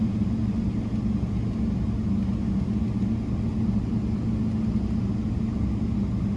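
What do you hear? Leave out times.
Steady low cabin hum inside a Boeing 777-300ER on the ground before takeoff, its GE90-115B engines running at low power.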